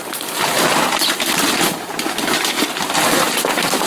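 Plastic bags crinkling and rustling as they are handled, an irregular run of crackles.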